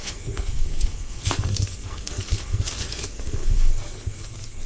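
Paper and cards being handled and sorted at a shop counter: irregular rustles and light clicks over a low rumble.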